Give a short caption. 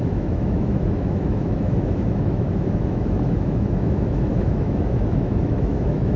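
Steady cabin noise of an airliner on its landing approach: engines and rushing air, an even low rumble with no change.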